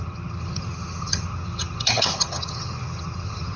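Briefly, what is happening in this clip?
Vinyl decal and its transfer paper crinkling and crackling under the fingers as the decal is peeled and pressed onto a car's trunk lid.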